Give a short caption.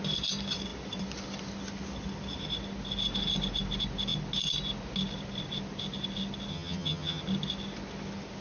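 Small steel razor scraper scraping not-yet-cured Hxtal clear epoxy residue off the glazed porcelain inside a vase rim: scattered short scratches and sharp ticks of metal on porcelain.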